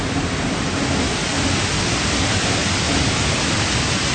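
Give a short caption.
Steady rushing of water driving a 19th-century water-powered slipway winch, heard close to its intake and machine room.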